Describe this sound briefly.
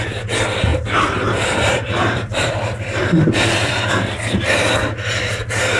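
Heavy breathing and gasps from grapplers straining against each other, with many short scuffs and knocks of bodies shifting on the mat.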